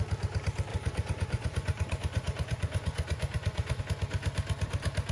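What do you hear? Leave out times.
Kubota RT140 single-cylinder diesel engine running steadily with a rapid, even thump.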